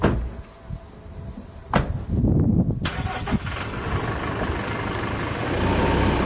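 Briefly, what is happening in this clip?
Vantech Cordereeves camper van: two sharp knocks as the cab door is shut.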